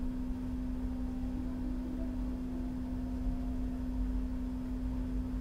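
A steady, single-pitched background hum with faint hiss, unchanging throughout.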